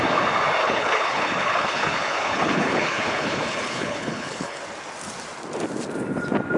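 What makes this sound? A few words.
diesel train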